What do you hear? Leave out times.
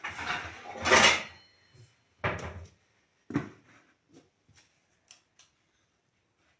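Kitchen handling sounds.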